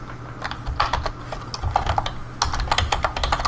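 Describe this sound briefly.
Fast typing on a computer keyboard: a dense run of key clicks.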